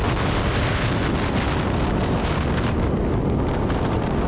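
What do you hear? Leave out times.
Heavy wind rush over the microphone of a motorcycle riding at highway speed, with the bike's engine running steadily underneath as a faint hum whose pitch drifts slowly.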